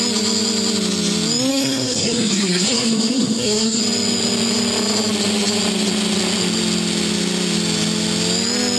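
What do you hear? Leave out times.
Quadcopter with four SunnySky 2212 980kv brushless motors and 10x5 props.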